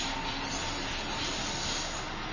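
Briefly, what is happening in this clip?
Amtrak Keystone train departing and receding, pushed by its trailing ACS-64 electric locomotive.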